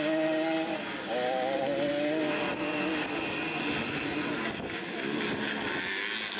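A pack of vintage motocross motorcycles revving hard as they accelerate. The engine pitch rises and falls as they shift, with a brief drop about half a second in.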